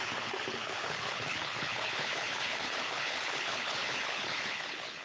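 Model train rolling past on its track, a steady rushing rattle of wheels on the rails with faint fine ticking. It fades out near the end.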